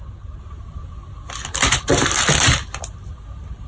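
Clear plastic packets of diamond-painting gems crinkling as they are picked up and moved, a series of short rustles over about a second and a half around the middle.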